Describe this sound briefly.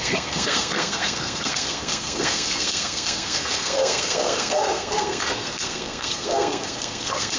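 White Bắc Hà puppies giving short yips and small barks as they play, with the scuffle of paws on the ground between calls.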